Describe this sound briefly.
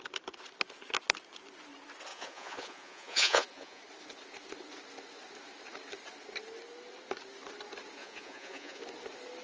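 Hands working on a Skoda Rapid's plastic centre-console trim around the handbrake and gear lever, tucking wiring in.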